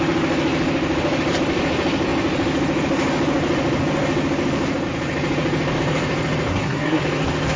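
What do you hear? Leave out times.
Konark Express passenger train running on the line, heard on board: a steady low hum and rumble of the moving train, with faint scattered clicks from the track.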